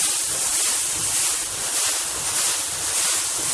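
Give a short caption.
Stainless steel paddle mixer running loaded with test product.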